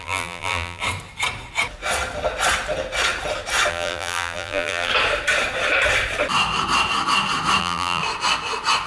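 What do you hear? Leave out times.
Hand rasp scraping along a beech axe-handle blank as it is shaped.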